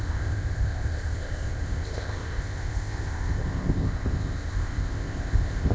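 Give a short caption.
Small boat outboard motors running steadily: a constant low rumble with a faint steady whine above it.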